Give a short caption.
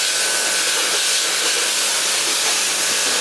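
Pressure washer jet spraying water onto a rangehood's fan and motor housing: a steady hiss with a steady high whine underneath.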